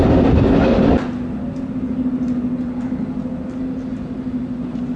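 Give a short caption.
A Kintetsu train passing through the station without stopping, loud, its wheels clattering rapidly over the rail joints.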